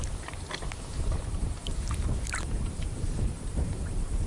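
Wind rumbling on the microphone, with scattered light clicks and small water splashes beside an inflatable boat.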